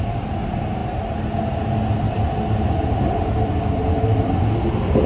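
Hong Kong MTR metro train pulling out of an underground platform and gathering speed, its motors giving a steady whine over the rumble of the wheels, growing louder as the carriages pass. A brief knock sounds near the end.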